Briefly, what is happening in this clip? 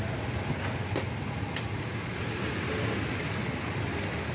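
Steady low rumble of idling vehicle engines and nearby road traffic, with a few faint clicks.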